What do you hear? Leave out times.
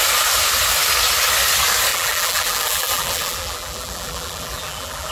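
Pork roast, onions and vegetables in hot oil in a Dutch oven sizzling as beer is poured in to deglaze.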